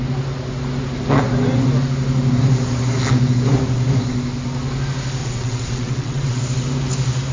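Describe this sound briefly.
A steady low mechanical hum.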